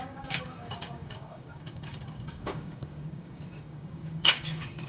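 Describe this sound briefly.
Metal clinks and clicks of a tractor crankshaft and tools being handled on a crankshaft grinding machine, a few separate strikes.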